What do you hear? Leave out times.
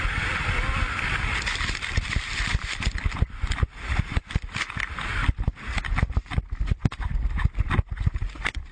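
Snow shovel sliding fast down a snow run: a steady rush of wind on the microphone and the blade scraping over the snow.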